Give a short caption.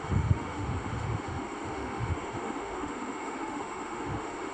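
Steady background hiss with a few soft low thumps from a sheet of drawing paper being handled and shifted on a table.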